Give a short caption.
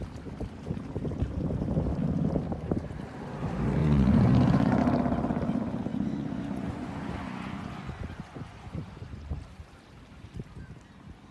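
Wind buffeting the microphone in gusts, with a road vehicle passing.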